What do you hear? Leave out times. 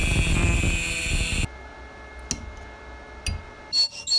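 Angle grinder cutting a small steel part clamped in a vise.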